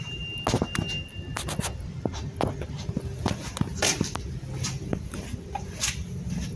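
Indoor hall ambience: scattered sharp clicks and knocks over a low steady hum, with a brief high steady tone lasting about a second near the start.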